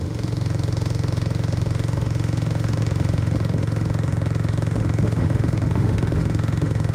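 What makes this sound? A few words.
boat engine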